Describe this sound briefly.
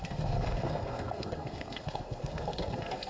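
Scuba diver breathing through a regulator, heard underwater.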